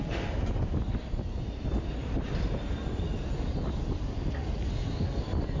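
Wind rushing over the on-ride microphone with a steady low rumble as the inverting flat ride swings the seat through the air, with a faint high whine in the middle.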